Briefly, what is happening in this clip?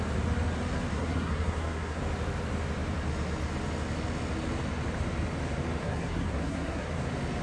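Heavy diesel earthmoving machinery running, a continuous low engine rumble.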